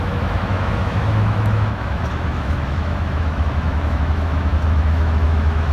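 A motor engine running with a steady low drone that shifts slightly lower in pitch about one and a half seconds in, over general outdoor noise.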